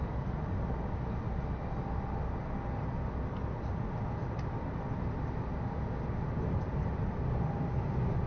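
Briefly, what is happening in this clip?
Running noise inside an E259 series Narita Express car at speed: a steady low rumble of wheels on rail.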